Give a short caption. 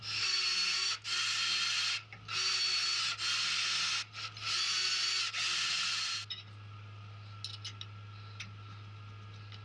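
Cordless drill driving an M6 spiral tap into aluminium.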